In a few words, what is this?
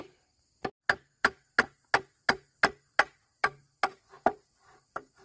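chopping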